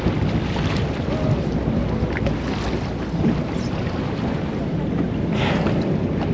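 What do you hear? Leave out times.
Boat engine running steadily under wind buffeting the microphone and the wash of choppy sea, with faint voices in the background.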